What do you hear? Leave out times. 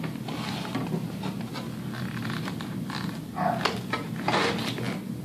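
Aviation snips trimming the edge of a vacuum-formed plastic stormtrooper shin piece: a series of irregular crunching cuts.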